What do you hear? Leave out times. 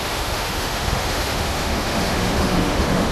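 Sea surf washing against a rocky shore, with wind buffeting the microphone.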